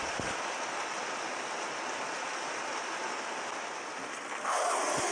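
Rain falling steadily on a camper van's roof and windscreen, with a brief, louder burst of noise near the end.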